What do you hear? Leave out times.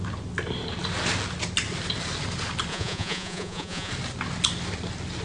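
Close-up eating sounds from a seafood boil mukbang: wet chewing, lip smacking and small mouth clicks, with a steady low hum underneath.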